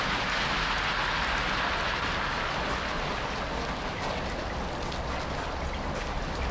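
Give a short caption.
Light rain falling outdoors: a steady hiss with many fine, separate drop ticks.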